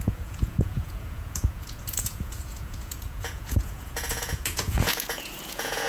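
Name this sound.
laptop parts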